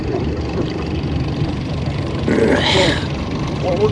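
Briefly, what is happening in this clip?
Boat outboard motor running steadily under way, a low even drone.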